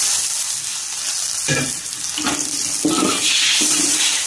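Shrimp and garlic sizzling in hot oil and water in a wok, with a metal spatula scraping and stirring against the wok in several strokes from about one and a half seconds in.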